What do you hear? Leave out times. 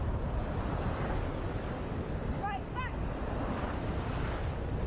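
Wind rushing over the microphone of a camera carried on a mountain bike riding a trail, a steady loud roar mixed with the rumble of the ride.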